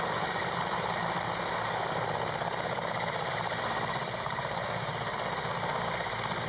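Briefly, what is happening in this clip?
Mil Mi-17 military helicopter's main rotor and twin turboshaft engines running close by as it moves low over the ground.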